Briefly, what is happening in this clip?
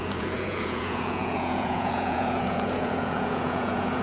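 New Holland T3.75F tractor engine running steadily under load, with the rushing air of a tractor-drawn Terramak A-1000 airblast sprayer's fan.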